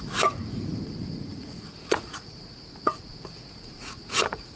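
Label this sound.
knife chopping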